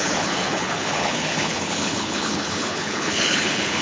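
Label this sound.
freight train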